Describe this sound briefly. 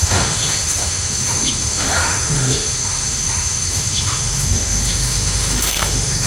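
Outdoor ambience: a steady low rumble and a steady high hum, with scattered light clicks and taps.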